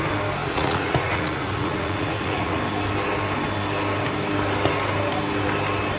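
Bosch electric hand mixer running steadily with its dough hooks, a constant motor hum as it works flour into creamed margarine and powdered sugar for cookie dough.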